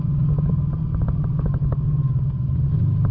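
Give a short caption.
ATV engine running under way on a rough dirt trail, its steady low drone mixed with rattling from the bumpy, rocky ground.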